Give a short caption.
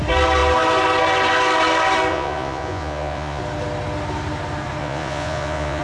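Approaching diesel locomotive sounding its multi-chime air horn.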